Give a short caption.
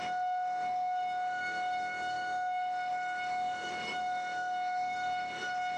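Electric locomotive's horn sounding one long, unbroken, steady-pitched blast.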